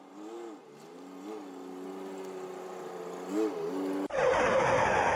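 Pickup truck engine running as it drives up close, growing louder, with brief small revs. About four seconds in it is cut off by a sudden, much louder rushing noise.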